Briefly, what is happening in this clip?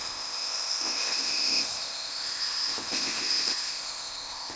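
A few sharp hammer knocks on steel.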